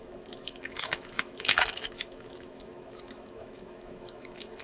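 Handling noise of a collectible card and its packaging: a few sharp crackles and rustles in the first two seconds, then faint scattered clicks.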